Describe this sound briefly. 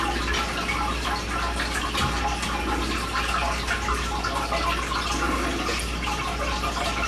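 Steady faint trickling and dripping of water, with small irregular ticks running through it.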